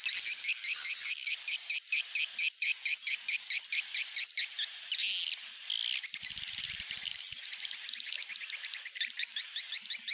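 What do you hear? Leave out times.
Swiftlet lure playback for a swiftlet house.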